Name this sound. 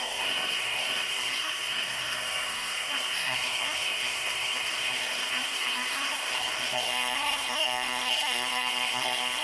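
model engine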